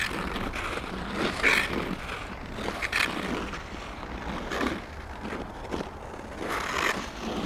Ice skating from distance. Zoom H4n, AT835ST microphone.